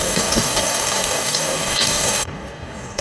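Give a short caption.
Pakoras deep-frying in hot oil in a stainless steel pot.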